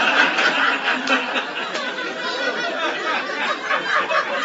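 Audience laughing, the laughter loudest at first and tapering off after a couple of seconds.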